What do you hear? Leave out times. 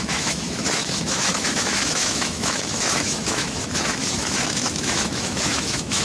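Footsteps of a person walking steadily through snow.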